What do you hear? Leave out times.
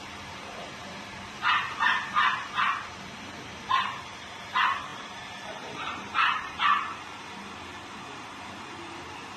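Australian Shepherd puppy giving a dozen or so short, high-pitched yips and barks in quick clusters of two to four, over a steady hiss.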